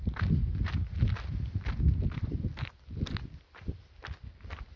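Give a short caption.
Footsteps of a hiker walking on a dirt and gravel trail, a steady run of crunching footfalls.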